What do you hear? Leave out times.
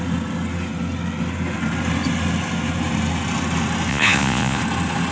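Daedong combine harvester's diesel engine running steadily while harvesting rice, a continuous low drone.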